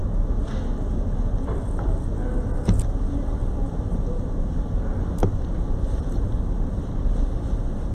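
Steady low rumble of room noise in a large auditorium, with faint indistinct activity and two sharp clicks, about two and a half and five seconds in.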